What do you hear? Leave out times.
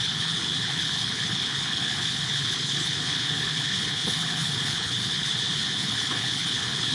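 Steady, even high-pitched drone of insects over a low hum.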